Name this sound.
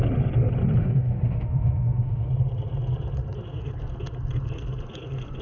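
underwater camera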